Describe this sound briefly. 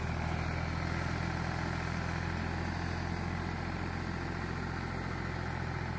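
Ford farm tractor's engine running steadily as the tractor drives with a full loader bucket of snow.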